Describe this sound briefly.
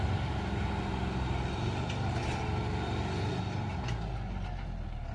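John Deere 5210 tractor's three-cylinder diesel engine running steadily under load while pulling a subsoiler through hard, dry ground.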